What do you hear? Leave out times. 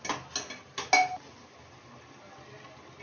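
A spoon scraping and clinking against the inside of an aluminium pressure cooker while stirring thick masala paste, in several short strokes.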